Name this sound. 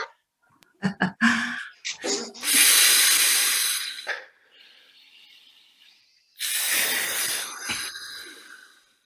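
breath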